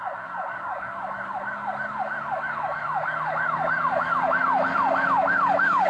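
Emergency-vehicle siren in a fast yelp, its pitch sweeping up and down about three times a second over a low steady hum, starting faint and growing steadily louder as if approaching.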